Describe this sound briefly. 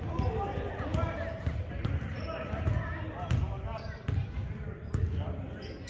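Basketball being dribbled and bounced on a hardwood gym floor during play, with players' indistinct voices, all echoing in the large hall.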